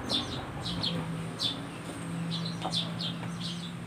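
Small birds chirping in the background: about ten short, high, downward-sliding chirps at irregular intervals, over a faint steady low hum.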